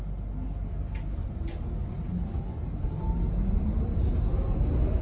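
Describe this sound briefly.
Metro train pulling away and accelerating, heard from inside the car: the traction motors' whine rises steadily in pitch while the wheel and track rumble grows louder.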